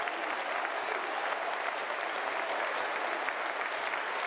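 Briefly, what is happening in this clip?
Football crowd applauding steadily: a dense, even wash of many hands clapping across the stands.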